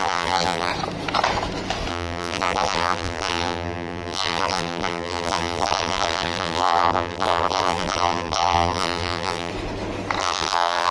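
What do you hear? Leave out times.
A hard plastic toy train being handled and turned over: scattered clicks and taps of plastic.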